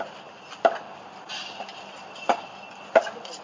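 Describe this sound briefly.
Cleaver chopping meat and bone on a butcher's table.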